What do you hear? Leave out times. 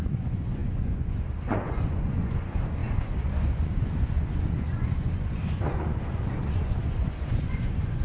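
Wind buffeting the microphone over a steady low outdoor city rumble, with a few faint knocks scattered through.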